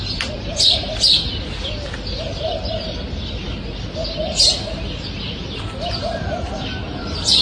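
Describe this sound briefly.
A small bird chirping.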